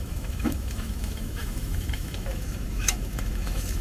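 Small whole fish frying in a pan on a gas camp stove, a faint sizzle with scattered crackles and small clicks, one sharper click about three seconds in.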